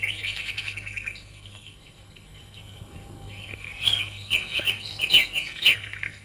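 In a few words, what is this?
bird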